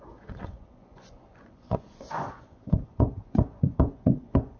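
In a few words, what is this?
knocking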